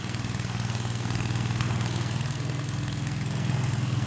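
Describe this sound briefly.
Mini excavator's small engine running steadily while the machine swivels and tracks, its note shifting briefly a few times as the hydraulics take load.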